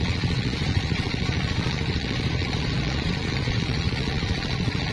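Large sawmill band saw running and cutting along a wide wooden slab as the carriage feeds it past the blade: a steady, unbroken machine drone.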